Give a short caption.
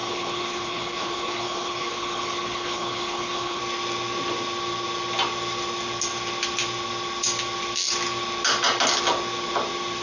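Steady electrical hum.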